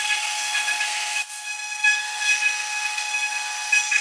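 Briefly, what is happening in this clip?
2.2 kW high-speed spindle of a Woodpecker DP1212 CNC router engraving brass with a fine bit: a steady high-pitched whine of several tones over a hiss, with small irregular peaks as the bit cuts.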